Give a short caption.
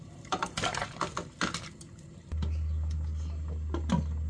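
Stovetop cooking sounds at a steel soup pot.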